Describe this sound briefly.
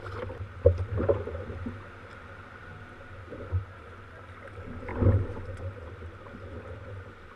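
Sea kayak being paddled through choppy water: steady splashing and lapping of water against the hull, with irregular louder splashes.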